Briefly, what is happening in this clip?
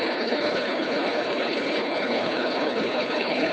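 Experimental noise performance: an electric guitar fed through effects pedals and an amplifier gives a loud, steady wall of distorted noise, with faint high tones wavering above it now and then.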